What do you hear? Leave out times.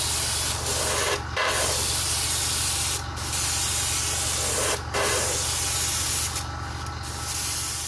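Small airbrush compressor running with a steady, noisy hum under the hiss of an airbrush spraying thick cellulose high-build primer.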